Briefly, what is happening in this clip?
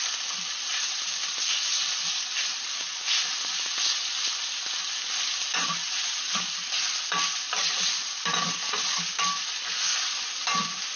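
Chicken breast and vegetables sizzling in oil in a stainless steel pan, stirred with a wooden spatula that knocks and scrapes against the pan at an irregular pace.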